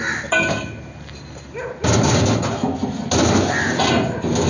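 A sharp metallic clank with a short ring about half a second in, followed by two bursts of loud rushing noise.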